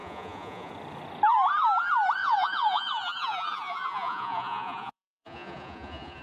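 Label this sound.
siren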